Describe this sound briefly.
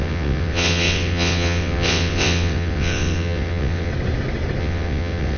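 Ford Fiesta's diesel engine idling, heard from inside the cabin, as a steady low hum. It is misfiring from a dead number-two injector.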